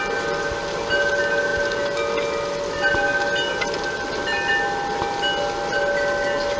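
Chimes ringing: tuned notes at several pitches struck at irregular moments, each ringing on and overlapping the others.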